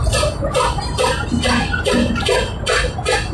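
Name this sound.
ticking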